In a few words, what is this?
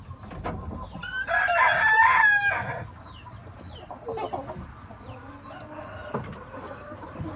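chicken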